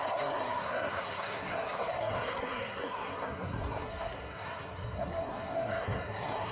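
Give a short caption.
Voices of players and spectators echoing in a large gym, with scattered low thuds of a ball bouncing on the hardwood floor.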